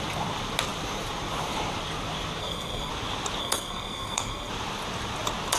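Steady faint hiss of rain and creek water, with four sharp clicks at irregular spacing while a baitcasting reel is cranked to retrieve a frog lure.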